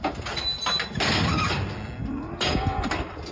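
Clanks and rattles of a steel Arrowquip cattle squeeze chute with a cow moving inside it, with a sharp metal bang a little under two and a half seconds in.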